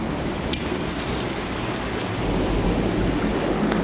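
Steady outdoor rush of wind and rain on the microphone, with a few light clicks in the first two seconds. A low wind rumble sets in about halfway through.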